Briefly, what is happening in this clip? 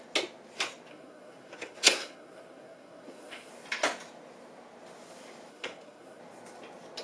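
Folding treadmill being folded up and handled: a string of sharp knocks and clanks from its metal frame.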